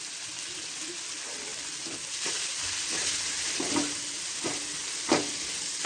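Chopped onion, tomato, capsicum and grated carrot sizzling in oil in a metal kadai while being stirred and turned with a slotted metal spatula. In the second half the spatula clinks against the pan several times, each strike ringing briefly.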